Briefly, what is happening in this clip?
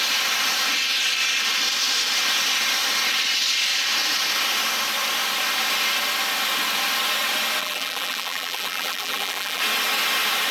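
Steam locomotives letting off steam: a steady hiss, swelling into louder gusts a few times.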